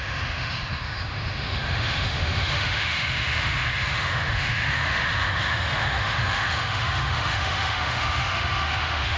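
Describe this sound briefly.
Airliner engines on a runway, loud with a high whine.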